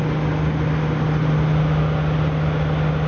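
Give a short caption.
New Holland combine harvesters running under load while threshing barley: a steady, loud drone of diesel engines and threshing machinery with a strong low hum.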